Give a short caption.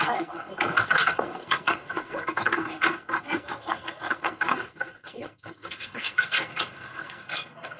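Hand tools on a McPherson strut assembly and its coil-spring compressor: spanners and a hex key working the nuts, giving irregular metallic clicks, clinks and knocks.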